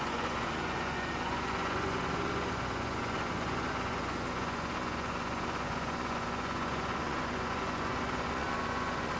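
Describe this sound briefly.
Tractor engine idling and running steadily with a rapid, even pulse.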